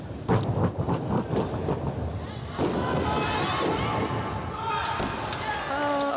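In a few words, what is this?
tumbling track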